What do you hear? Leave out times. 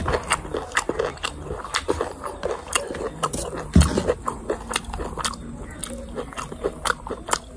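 A person chewing and eating mutton curry with rice by hand.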